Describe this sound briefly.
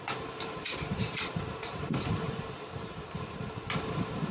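Air rifle being handled and dry-fired.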